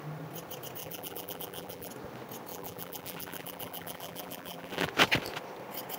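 Fabric scissors cutting through cloth along a marked line, a faint run of quick, even snips. A little after four and a half seconds in there are two short, louder sounds.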